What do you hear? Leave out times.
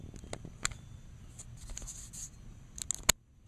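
Handling noise from a handheld camera being moved around: a low rumble with scattered sharp clicks.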